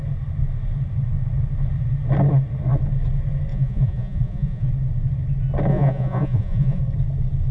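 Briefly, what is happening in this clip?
Car cabin noise while driving: a steady low rumble of engine and road.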